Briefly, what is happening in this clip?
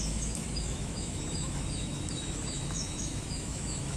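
Rural ambience: small birds chirping in short, high, downward notes again and again, over a steady high insect drone and a low rumble.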